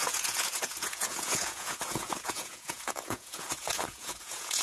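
Bubble wrap and plastic packaging being pulled apart by hand, crinkling and crackling irregularly, with a sharper snap about three seconds in and a louder rustle near the end.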